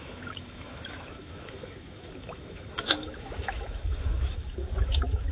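Shallow water splashing and trickling as a wet fishing net is handled and picked through for fish, with scattered small knocks and one sharp click about three seconds in. A low rumble builds after the middle.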